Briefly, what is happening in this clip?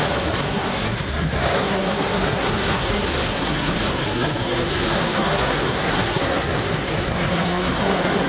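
Yamaha FZ1's inline-four engine pulling through the gears, its note slowly rising and dropping back several times, under heavy wind noise on the microphone at road speed.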